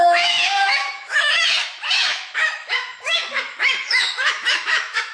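Umbrella cockatoo giving a rapid string of short, harsh squawks, about two a second, while it dances with its wings spread in an excited display.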